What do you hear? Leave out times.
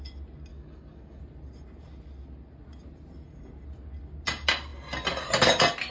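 Dishes clattering.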